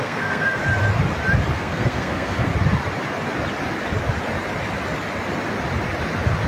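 A swollen river in flood, its water rushing steadily past a low bridge. Occasional low buffets of wind on the microphone.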